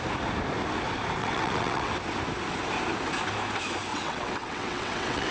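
Diesel engine of a Mercedes-Benz fire service container truck running as the truck moves off slowly and passes close by, a steady rumble with no siren.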